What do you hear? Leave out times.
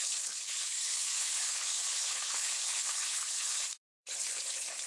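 Masala-coated fish pieces shallow-frying in hot mustard oil in a kadai, a loud steady sizzle.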